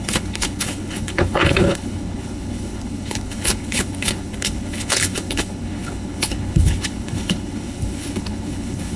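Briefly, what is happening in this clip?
Oracle cards being shuffled by hand and laid down on a table.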